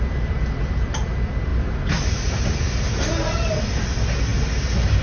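Steady low rumble of a bus's engine and road noise heard from inside the bus. There is a sharp click about a second in, then a short burst of hiss about two seconds in that lasts about a second, and a briefer hiss just after three seconds.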